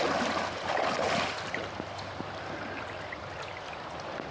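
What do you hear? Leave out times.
Shallow creek water running.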